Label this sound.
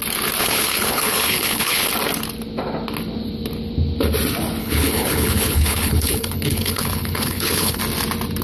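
handling noise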